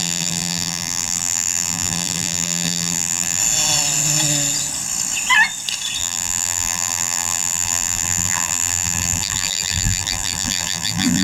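Outdoor wildlife ambience: a steady high insect drone throughout, a short bird call about halfway through, and fast repeated chirps in the last couple of seconds.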